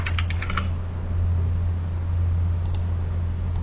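Computer keyboard typing: a quick run of keystrokes in the first second, then a few faint clicks near the end, over a steady low hum.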